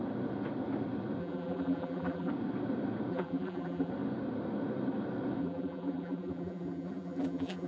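Four-wheel drive's engine idling steadily, heard close up from a camera on its bonnet.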